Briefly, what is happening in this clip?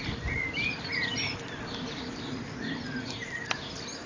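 Electric bicycle on the move.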